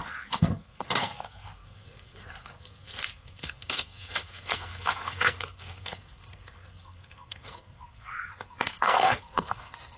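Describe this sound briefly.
A knife chopping and husking fresh bamboo shoots: irregular sharp knocks of the blade on the shoots, with short tearing rustles as the tough husk sheaths are split and stripped off.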